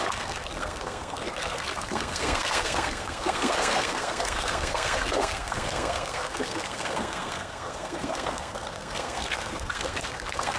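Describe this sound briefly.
Flowing water.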